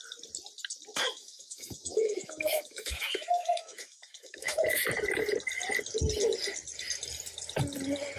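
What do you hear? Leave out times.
Golf clubs striking balls on a practice range.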